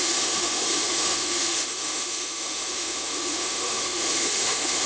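Diced vegetables and onions frying in a stainless steel skillet, a steady sizzling hiss as they are stirred with a silicone spatula.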